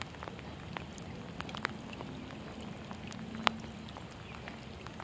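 Light rain: scattered raindrops ticking irregularly close to the microphone over a faint steady hiss, with one sharper tick a little past halfway.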